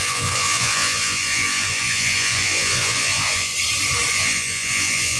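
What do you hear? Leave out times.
Loaded coal hopper wagons of a long freight train rolling past on the rails, the wheels running and clacking over the track. It grows louder as the wagons pass close, with a couple of sharp clacks, and dies away as the last wagon draws off down the line.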